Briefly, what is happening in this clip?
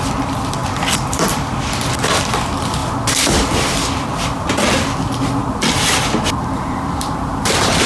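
Grocery items in plastic packaging being set down and moved around on a duvet: scattered crinkles, rustles and soft knocks at irregular moments.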